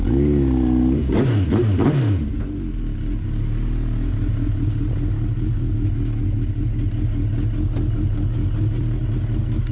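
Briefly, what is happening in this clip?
Suzuki Bandit 1250's inline-four engine accelerating.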